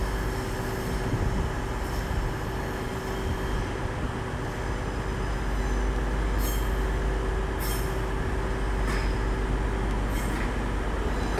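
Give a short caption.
GWR diesel multiple unit, a Class 150 coupled to a Class 143 Pacer, running into the platform with a low rumble and a steady whine.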